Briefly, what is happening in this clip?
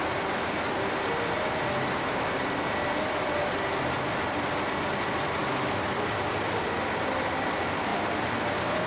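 Diesel railcar idling: a steady, unchanging engine noise.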